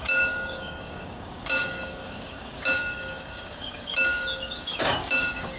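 A bell struck repeatedly, each stroke ringing briefly. There are about eight strokes, roughly one every second and a half at first, then closer together near the end.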